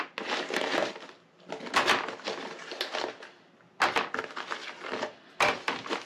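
Hot-melt glue sticks clattering against each other and a plastic container as they are handled and sorted, in several short rattling bursts with brief pauses between.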